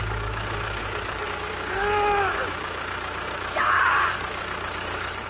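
A small engine running steadily, with two short vocal sounds about two and four seconds in; the sound cuts off abruptly just before the end.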